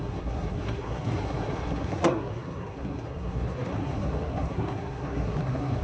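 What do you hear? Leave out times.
Hail and heavy rain drumming steadily on a car's roof and windshield, heard from inside the cabin, with a few sharp hailstone knocks.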